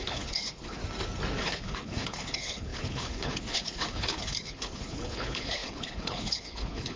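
A 16-station automatic aluminum tube filling and crimping machine running, with a dense, irregular clatter of mechanical clicks and knocks.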